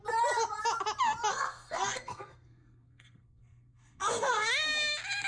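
A baby laughing in two bursts: a run of quick, wavering giggles, then after a short pause a longer high-pitched squealing laugh.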